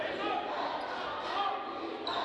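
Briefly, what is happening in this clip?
Live basketball game sound in a gym: sneakers squeaking on the hardwood and the ball bouncing, over voices of players and spectators echoing in a large hall.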